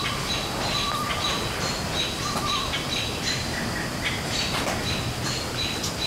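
Background animal chirping: short high chirps repeating about three times a second, with a lower warbling call a few times in the first half. The uploader puts the chirping down to squirrels.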